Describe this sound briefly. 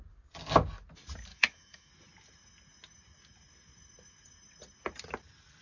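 Wooden slabs and boards being handled and stacked under a log hut.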